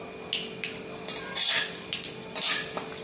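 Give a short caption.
A flat metal spatula scraping and clinking against a metal kadai while stirring whole spices in hot mustard oil. There are several irregular scrapes and knocks, with a light sizzle of the frying spices.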